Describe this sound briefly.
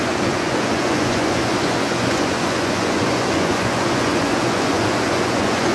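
Steady rushing of a muddy stream in flood, an even noise of fast-flowing water.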